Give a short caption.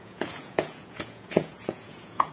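Metal spoon stirring thick flour batter in a plastic mixing bowl, giving scattered clicks and taps as it knocks against the bowl.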